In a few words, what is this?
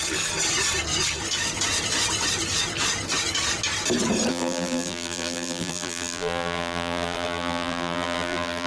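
food processor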